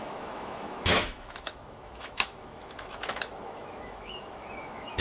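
Two shots from an air rifle fitted with a CK (Cliff Kirtman) silencer, about four seconds apart, each a sharp, suppressed crack, with a few small clicks between them.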